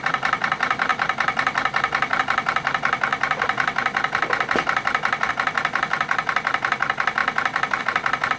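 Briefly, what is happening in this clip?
PMR 1880's steam drilling engine, a 1-inch bore double-acting horizontal model steam engine, running with a rapid, even beat. It is picking up speed again as the cold water just added to the boiler turns to steam.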